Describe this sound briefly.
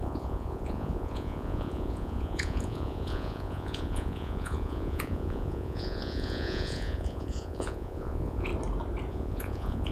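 Close-miked chewing and mouth smacks of a person eating steamed prawns and scallops, with many small sharp clicks scattered throughout and a steady low hum underneath.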